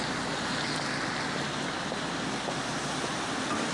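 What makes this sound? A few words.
street traffic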